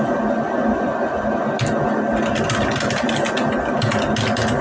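Typing on a computer keyboard: irregular key clicks, sparse at first and coming quicker from about two seconds in.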